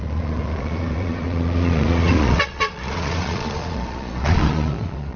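Side-loading garbage truck driving past, its diesel engine running with a low rumble.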